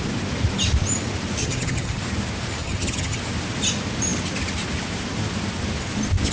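Ruby-throated hummingbirds giving short, high chip notes and a few brief buzzy chatters, scattered through, over a low rumble. A dull thump comes near the end.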